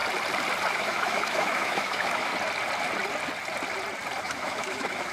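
Shallow stream running over rocks in a steady rush of water, with a thin steady high tone over it.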